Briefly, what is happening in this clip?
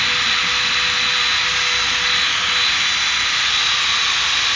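Cordless drill running steadily, spinning a tight-fitting brass wire brush inside a motorcycle handlebar tube to scour out weld slag and metal shards: a steady whine over a scraping hiss.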